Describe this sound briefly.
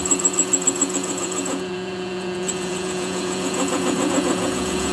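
Metal lathe running with a heavy-truck engine crankshaft spinning in it: a steady motor hum with a fast rhythmic chatter as the cutting tool turns the crankshaft's broken end.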